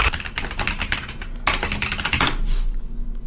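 Rapid typing on a computer keyboard: a dense run of keystrokes at the start, the loudest part, then softer scattered keys, another quick burst about one and a half seconds in, and the typing stops about two and a half seconds in.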